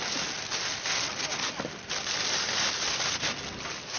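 Plastic bag and plastic wrapping crinkling and rustling close up as loose biscuits are scooped and packed into the bag, a dense run of crackling without a break.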